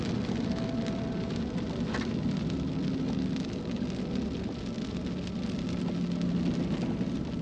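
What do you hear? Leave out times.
Steady low rumble of a Ram pickup towing a caravan over a rough, wet dirt road, heard from inside the cab: tyre and road noise mixed with engine drone.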